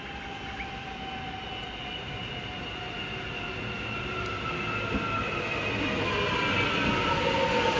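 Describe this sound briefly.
An Alstom X'trapolis 100 electric multiple unit pulls into the platform and brakes. Its drive gives several whining tones that fall in pitch together as it slows, growing louder as the cars come alongside.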